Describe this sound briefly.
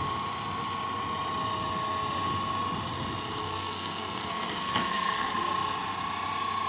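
Diesel engines of a tracked excavator and the farm tractors beside it running steadily as the excavator digs and loads sand, over a steady high whine.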